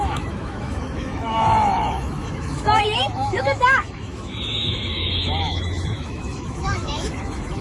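Background voices and chatter of people nearby, coming and going in short snatches, over a low steady rumble.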